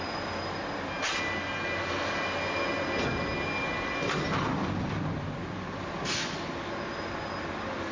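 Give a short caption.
Heavy crane machinery at a container terminal.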